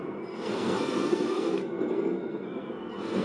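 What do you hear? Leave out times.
Simulated truck engine from the sound ESC of a LESU 1/14 MAN 8x8 RC truck.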